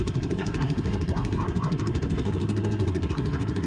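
Outrigger boat's engine running steadily under way, a fast, even chugging.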